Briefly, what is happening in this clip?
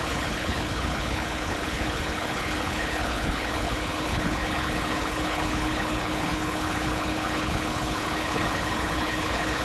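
Rhino-Mat all-in-one floor mat wash and dry machine running with a steady mechanical hum and a thin high whine while a mat is fed through it.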